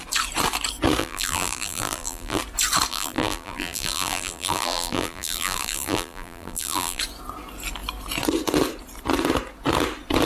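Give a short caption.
Matcha-dusted ice blocks being bitten and chewed.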